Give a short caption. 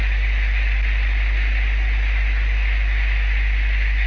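Boat engine running steadily, heard from on board: a constant low drone under a hissing rush.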